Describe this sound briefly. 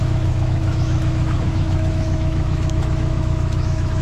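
Motor boat engine running steadily at an even speed, a continuous low drone.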